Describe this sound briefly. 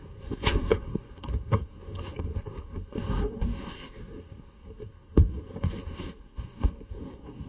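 Car footwell carpet being pushed and tucked back into place against the plastic console trim: irregular rustling, taps and soft knocks.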